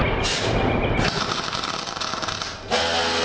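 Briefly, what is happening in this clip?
MIG welding on a steel boat hull: the arc crackles and sizzles, breaking off and starting again several times, over a steady machine hum.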